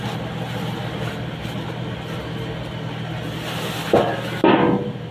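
Steady low machine hum, with two loud knocks about half a second apart near the end.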